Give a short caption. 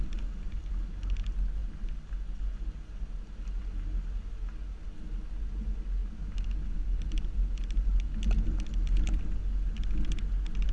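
Subaru XV's front tyre rolling over a dirt and gravel track, picked up close to the wheel.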